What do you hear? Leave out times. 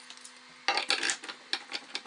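Steel bar clamps clinking and clicking as they are slid into place and screwed tight.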